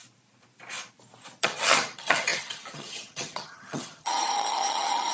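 Wood knocking and rubbing as a plywood panel and a wooden crosscut sled are shifted on a table saw, with a few sharp knocks about one and a half to three and a half seconds in. About three and a half seconds in, a steady machine whir starts abruptly and holds level.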